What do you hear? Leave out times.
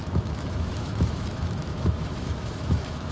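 A car driving on a wet highway in the rain, heard from inside the cabin: a steady low road rumble with the hiss of tyres and rain.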